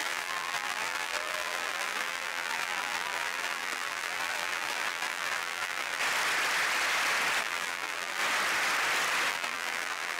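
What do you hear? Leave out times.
Audience applause that breaks out all at once and stays full and steady, with a few short calls from the crowd in the later part.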